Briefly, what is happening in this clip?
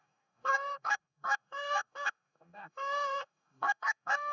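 Goose call blown in a string of loud honks and clucks, many breaking upward in pitch.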